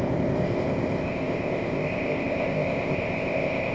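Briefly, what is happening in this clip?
Singapore MRT train running through a tunnel, heard from inside the carriage: a loud, steady rumble of wheels and tunnel noise. Over it ride whining tones that slowly shift in pitch, some fading out and others coming in.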